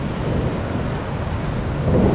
Teufelsberg, wind in the dome
abandoned listening station at Teufelsberg. Continuous wind decays the structure of the geodesic dome